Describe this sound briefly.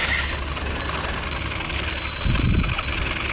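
Spinning reel being wound on a fishing rod in an aluminium dinghy.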